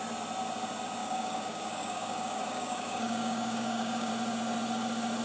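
Emco Unimat SL mini lathe running steadily, its motor giving a constant hum and whine that cuts in abruptly; the tone shifts slightly about two and a half seconds in.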